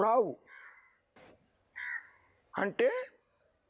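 A crow cawing twice, two short harsh calls about a second apart, quieter than a man's speech that comes before and after them.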